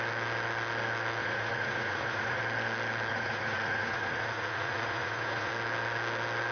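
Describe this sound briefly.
Motorcycle cruising at steady highway speed: the engine runs at an even pitch, with a steady high-pitched whine over the engine and road noise.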